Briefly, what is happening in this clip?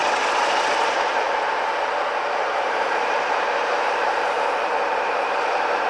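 Class 47 diesel locomotives' Sulzer engines running steadily.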